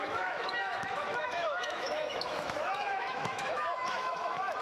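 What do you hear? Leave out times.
Live game sound of basketball in a gym: the ball bouncing and sneakers squeaking on the court in quick short squeaks, over the voices of players and spectators echoing in the hall.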